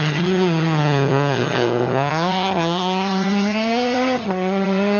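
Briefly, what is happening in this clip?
Rally car engine slowing for a bend.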